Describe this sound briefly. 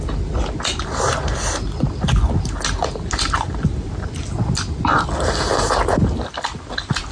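A person chewing and biting into cooked mutton goat head, with irregular crunches and clicks as the meat and gristle are eaten.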